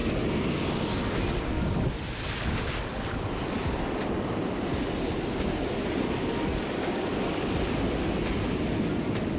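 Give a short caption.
Ocean surf breaking and washing up a sand beach, a steady rush with wind buffeting the microphone.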